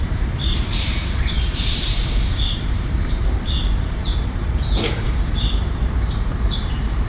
Beitou, Taipei - Early in the morning
Early in the morning, Sony PCM D50 + Soundman OKM II
北投區, 台北市 (Taipei City), 中華民國, 23 June 2012, 04:34